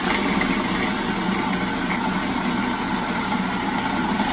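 Countertop food processor running steadily, chopping frozen rhubarb with sugar and a little water into a purée; the motor cuts off near the end.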